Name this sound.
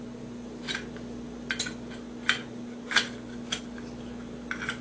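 wrench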